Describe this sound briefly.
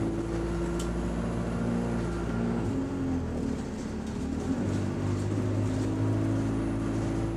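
Bus diesel engine running while the bus is under way, heard from inside the passenger cabin over road noise.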